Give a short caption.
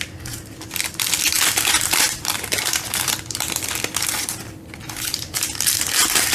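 Foil trading-card pack wrappers crinkling and tearing as packs are opened.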